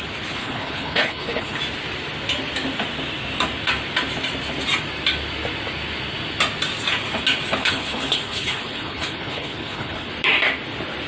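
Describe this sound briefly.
A metal slotted spoon clinks and scrapes against a stainless steel pot of frying oil in scattered sharp taps over a steady hiss.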